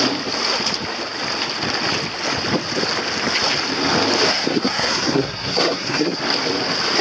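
Wind buffeting the microphone over the rush of sea water around a small boat under way: a steady, rough hiss with a high edge to it.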